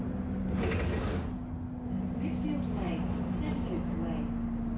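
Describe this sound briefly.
Go-Ahead London single-deck bus SE214 running.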